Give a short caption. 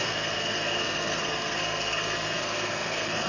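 Kubota compact tractor's diesel engine running steadily while the backhoe digs.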